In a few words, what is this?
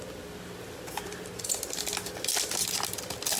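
card pack wrapper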